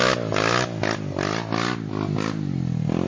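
Yamaha WR155 trail bike's single-cylinder four-stroke engine revving hard under load on a muddy climb, its pitch surging up and down in quick bursts. It eases off near the end.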